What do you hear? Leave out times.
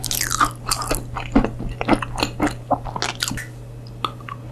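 Close-miked eating sounds: a person biting into chocolate sweets, starting with a chocolate macaron, and chewing. Many crisp, irregular crunches and chewing sounds go on throughout.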